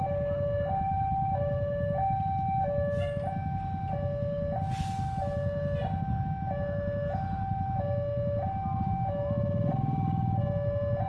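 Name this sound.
level crossing alarm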